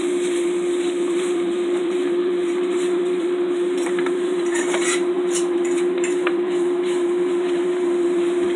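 Refrigerator running with a steady hum on one held tone, with a few faint light knocks about five seconds in.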